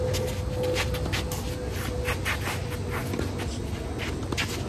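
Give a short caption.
Tennis rally on a green clay court: tennis shoes scuffing and sliding on the gritty clay between shots.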